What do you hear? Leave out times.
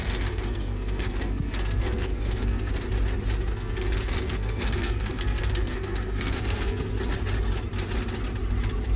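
John Deere tractor's diesel engine running steadily, heard from inside the cab while driving over rough ground.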